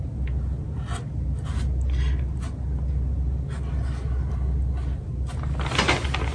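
Small paintbrush scrubbing and dabbing black stain onto the rough wooden edge of a sled, a series of short, faint scratchy strokes over a steady low room hum.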